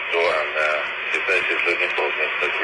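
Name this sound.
two-way radio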